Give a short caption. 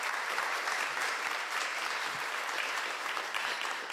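Audience applauding.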